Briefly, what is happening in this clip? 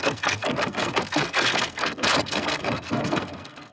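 Heavily distorted, effects-processed commercial soundtrack.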